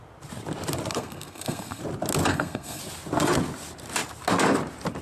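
Large cardboard shipping crate being pulled and bent open by hand, the cardboard scraping and rustling with sharp crackles in several loud surges, the strongest about two, three and a half and four and a half seconds in.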